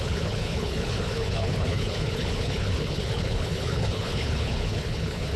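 Waterfall roaring: a steady rushing noise with a deep rumble, swelling just before and then holding level.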